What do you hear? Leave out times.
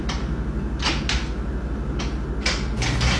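Clicks and rattles of louvered bifold closet doors being handled.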